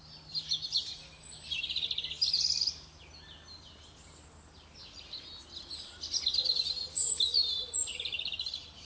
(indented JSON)
{
  "title": "R. Joaquim Belchior, Maceira, Portugal - Early morning on a cold day.",
  "date": "2022-01-12 09:00:00",
  "description": "Tech: Tascam DR-40X + Clippy XLR EM272, Matched Stereo Pair",
  "latitude": "39.17",
  "longitude": "-9.34",
  "altitude": "13",
  "timezone": "Europe/Lisbon"
}